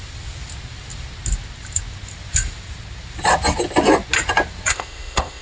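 Light clicks and clatter of a carburetor and its small parts being handled and set in a bench vise for reassembly. There are a few isolated clicks at first, then a busier run of clicking in the second half.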